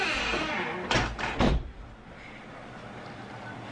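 Two sharp thumps about half a second apart, a little over a second in, the second one louder, after the tail of a laugh.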